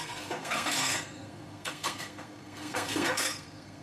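Kitchen utensils clattering and clinking in three short bursts.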